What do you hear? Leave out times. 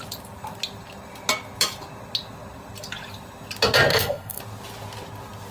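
Metal ladle clinking and scraping against a steel wok as hot oil is scooped and poured back in.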